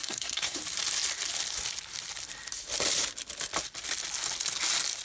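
Clear plastic packaging bag crinkling and crackling as hands pull at it to get it open, with a few sharper crackles.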